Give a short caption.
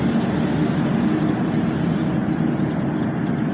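Steady rumble of distant road traffic.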